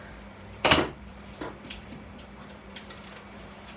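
A single sharp knock about a second in, then a fainter tap shortly after, like hard objects set down on a desk, over a faint steady hum.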